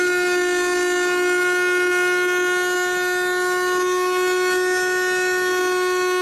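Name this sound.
air raid siren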